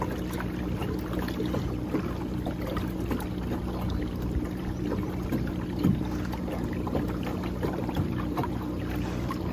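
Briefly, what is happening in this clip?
WaterSnake ASP24 12-volt electric trolling motor (24 lb thrust) running steadily under way, a low even hum, with water washing along the kayak hull.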